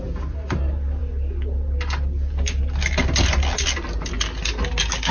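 Handling of a Lian Li SL120 RGB PC fan and its cables: a few separate small plastic clicks, then a busier run of quick clicks and rattles in the second half, over a low steady hum.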